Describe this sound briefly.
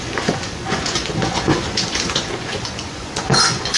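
Box cutter scraping and slicing at plastic packing tape and cardboard on a parcel: irregular scratches, clicks and taps as the box is held and turned, with a few louder snaps and scrapes.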